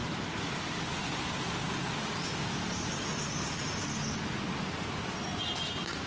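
Steady outdoor background noise, like distant traffic, with a few faint high chirps and one sharp click about six seconds in.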